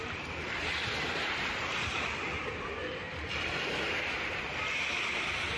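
Waves washing onto a sandy beach, the surf swelling and easing every couple of seconds.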